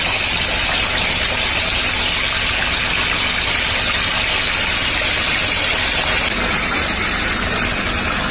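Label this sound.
frying oil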